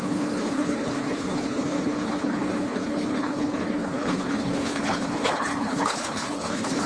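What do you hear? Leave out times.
A steady, even engine drone that holds unchanged throughout, with a few faint clicks and knocks over it.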